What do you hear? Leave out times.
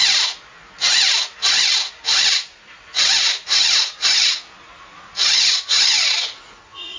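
Drill-driver running in reverse in about ten short trigger bursts, its motor whine rising and falling with each one, turning a screw extractor to back a broken bolt out of a washing-machine gearbox shaft.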